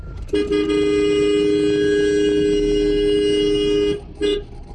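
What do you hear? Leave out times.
Steady vehicle engine and road rumble in slow street traffic.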